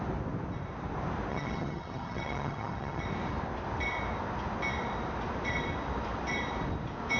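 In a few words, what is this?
freight train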